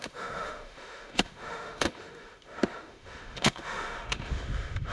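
A hiker's boots stepping on a rocky mountain path, a sharp crunch or tap about every half second to second, with breathing heard between the steps.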